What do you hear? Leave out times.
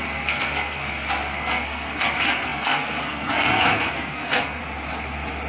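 Diesel engines of JCB and Tata hydraulic excavators running steadily while digging, with scattered sharp clicks and knocks over the drone.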